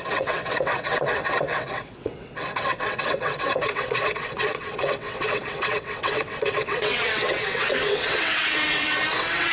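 Coping saw cutting through walrus ivory held in a vise, in quick back-and-forth strokes with a brief pause early on. Near the end the strokes give way to a steadier whirring hiss.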